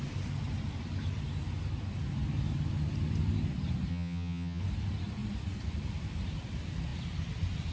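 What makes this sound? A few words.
thunder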